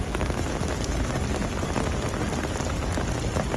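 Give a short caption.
Heavy rain pouring steadily onto paving and umbrellas.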